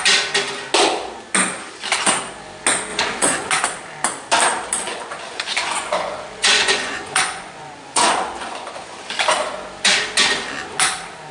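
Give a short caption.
Ping pong balls struck by a robot's hitting arm, swung by a stepper motor, and bouncing on a wooden tabletop.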